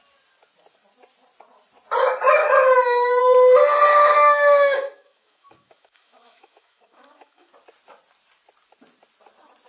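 A rooster crowing once, a single call of about three seconds starting a little over one and a half seconds in. Faint scattered clicks come before and after it.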